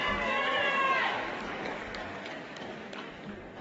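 A faint voice speaking off-microphone in a large hall, fading out about a second in, with a few light clicks scattered through.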